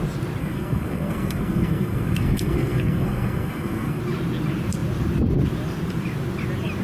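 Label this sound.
wind noise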